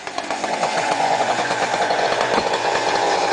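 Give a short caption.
Two-stroke rotary rescue saw running hard as its blade cuts into a concrete block wall.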